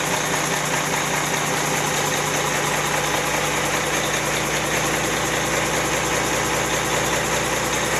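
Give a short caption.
1998 Cummins ISM inline-six diesel engine idling on a test run, a steady diesel clatter.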